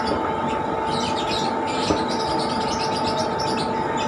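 Small birds chirping in quick, busy runs, thickest in the middle, over a steady background hum.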